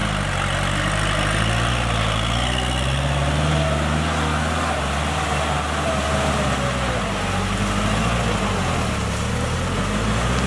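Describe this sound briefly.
Kubota L5018 tractor's four-cylinder diesel engine running under load as it pulls a rotary tiller through flooded paddy mud, its pitch slowly rising and falling.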